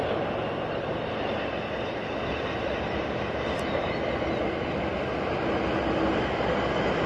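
Distant regional passenger train approaching, a steady rumble that slowly grows louder.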